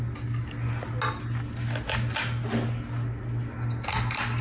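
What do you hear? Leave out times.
Hampton Bay Minuet ceiling fan running, with a steady low motor hum that pulses in a regular rhythm.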